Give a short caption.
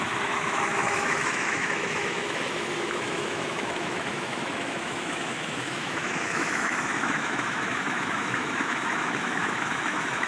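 Small waterfall of water spilling from a concrete outlet over stones into a pond.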